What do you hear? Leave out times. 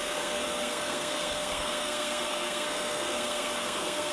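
Vacuum cleaner motor running steadily: an even rushing drone with a constant whine on top.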